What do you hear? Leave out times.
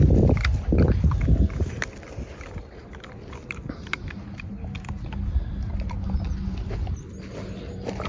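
Hungarian Vizsla dogs sniffing and rooting with their noses in grass close to the microphone, with scattered sharp clicks.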